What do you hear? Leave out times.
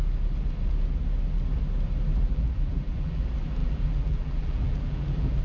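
Car driving: a steady low engine and road rumble with a constant hiss of tyre and road noise.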